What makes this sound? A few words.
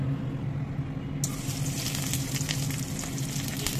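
frying food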